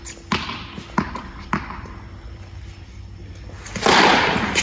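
Tennis ball bounced three times on an indoor hard court, about half a second apart, then a loud racket strike on the serve about four seconds in, echoing through the tennis hall.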